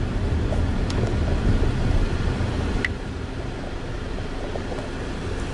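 Steady low road and engine rumble inside a moving car's cabin, with two light clicks, about a second in and about three seconds in.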